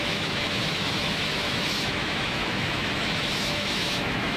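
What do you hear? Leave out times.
Corn snack-pellet extrusion line with a twin-screw extruder running: a steady, loud, hiss-like machine noise with a faint steady hum underneath.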